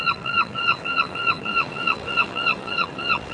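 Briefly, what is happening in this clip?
Surf washing on a beach.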